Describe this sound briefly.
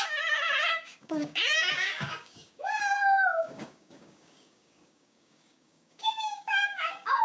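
A young boy's high-pitched squeals and wordless cries in several bursts, the pitch sliding up and down.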